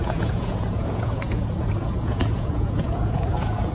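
Outdoor ambience: a steady high-pitched insect drone over a constant low rumble, with a few faint short chirps.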